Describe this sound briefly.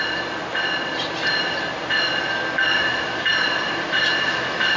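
A GO Transit bilevel commuter train departing and passing.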